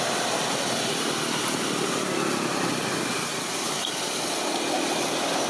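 Steady outdoor background hiss with no clear source, with one brief sharp click about three and a half seconds in.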